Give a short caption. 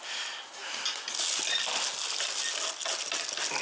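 Small irregular metal clicks and clinks as a nut and washer are handled and threaded onto the axle of an e-bike rear hub motor.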